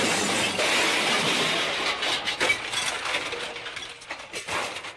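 Car crash: a crunching collision noise that thins after about two seconds into scattered clinks and rattles of falling debris, dying away near the end.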